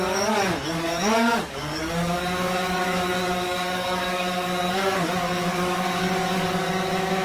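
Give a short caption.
DJI Phantom 4 Pro quadcopter's four propellers giving a steady high-pitched buzz as it hovers and climbs.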